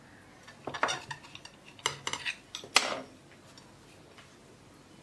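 A table knife cutting through a rolled patishapta pitha on a ceramic plate, the blade knocking and scraping against the plate: a few short clinks about a second in, a quick cluster about two seconds in, and one sharper clink at about three seconds.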